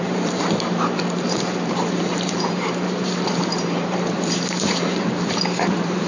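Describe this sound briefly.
A Weimaraner mouthing and play-biting a person's hand and arm: scattered short clicks and soft noises.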